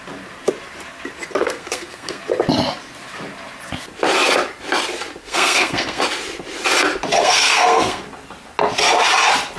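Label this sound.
hand plane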